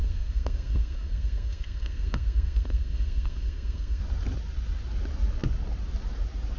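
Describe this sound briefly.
Rain in a leafy forest.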